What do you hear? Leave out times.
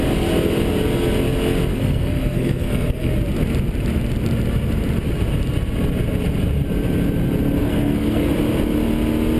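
Dodge Challenger SRT8's V8 engine under hard acceleration, heard from inside the cabin; the engine pitch climbs and drops again several times as it is driven through the gears, with steady road and wind noise underneath.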